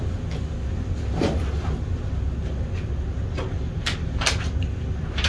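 Steady low room rumble with several short, sharp clicks and taps scattered through it.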